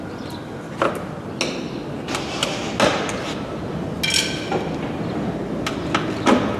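Condenser fan being fitted into the front end of a BMW E46 by hand: a series of separate knocks and clicks, the loudest a bit under three seconds in, with a short metallic ring about four seconds in.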